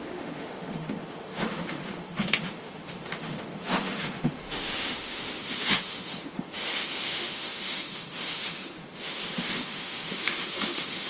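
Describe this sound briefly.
Dry litter bedding rustling and crackling as it is pushed and spread by hand over a coop floor, in irregular strokes.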